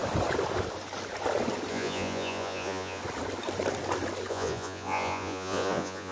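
Small waves lapping and sloshing against shoreline rocks: a steady wash of water broken by small irregular splashes.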